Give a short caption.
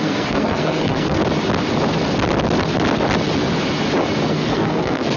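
Motorboat running at speed over open water: a steady engine drone under wind buffeting the microphone and the rush of spray along the hull.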